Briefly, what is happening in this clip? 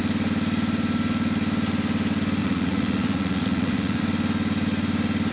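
Small air-cooled engine on a grain auger running steadily at close range, loud and even.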